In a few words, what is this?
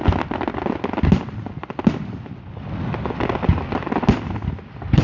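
fireworks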